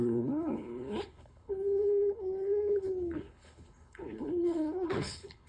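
A dog making three long, pitched vocal calls: a wavering one, then a steady held note, then a shorter one that rises and falls. A short noisy burst follows about four and a half seconds in.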